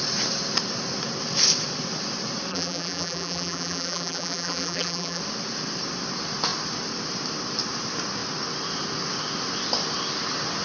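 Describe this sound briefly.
Chorus of insects in the forest.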